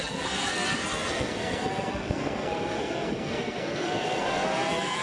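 Several Simson two-stroke moped engines racing, revving up and down through the bends and gear changes, their pitches rising and falling and overlapping.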